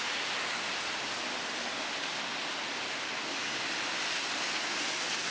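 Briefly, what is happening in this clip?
Steady hiss of rain falling on a city street, mixed with car tyres running over the wet road.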